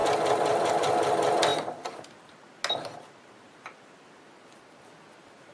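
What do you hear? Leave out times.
Electric sewing machine stitching.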